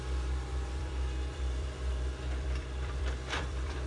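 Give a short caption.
Komatsu hydraulic excavator's diesel engine running steadily while it digs, with scattered clanks and knocks from the bucket and boom.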